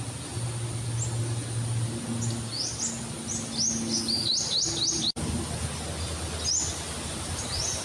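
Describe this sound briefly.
Birds chirping in short, rapid, high calls over a steady high insect drone in a tropical forest.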